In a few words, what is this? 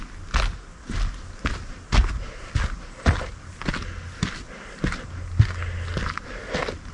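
footsteps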